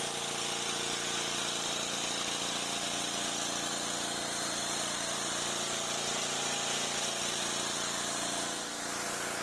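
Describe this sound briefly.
Honda GCV190 engine of a Simpson 3000 psi pressure washer running steadily under load, with the hiss of high-pressure water jets on concrete from a surface cleaner attachment. The level dips briefly a few times.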